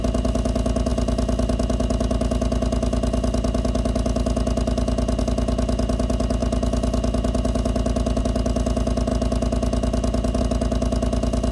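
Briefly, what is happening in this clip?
Loud water pump running steadily, close-miked inside the box that holds it: a constant, unchanging hum with a deep low tone and a few fixed higher tones.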